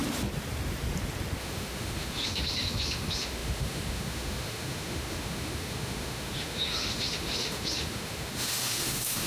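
A small songbird sings two short phrases of quick, high, upswept notes, about four seconds apart, over a low steady outdoor rumble. Near the end, rustling and scraping sounds from handling in the plants start.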